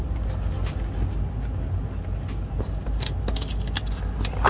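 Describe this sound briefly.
Plastic photocard sleeves in an A5 ring binder being handled, with scattered soft clicks and rustles as cards are slid into the pockets and a page is turned, over a low steady hum.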